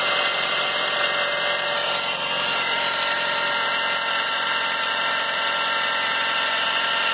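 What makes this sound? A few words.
power steering pump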